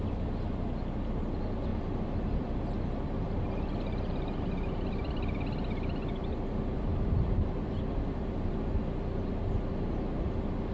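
Steady low outdoor rumble, like wind or distant traffic, with a bird's wavering high trill lasting about three seconds partway through.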